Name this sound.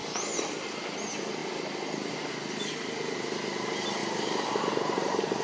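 traffic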